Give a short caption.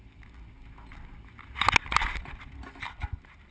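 Open-topped Toyota Land Cruiser driving slowly on a rough dirt track, a steady low rumble of engine and wind.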